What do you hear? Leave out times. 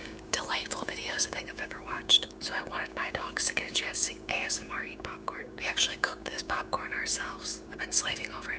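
A woman whispering close to the microphone in ASMR style.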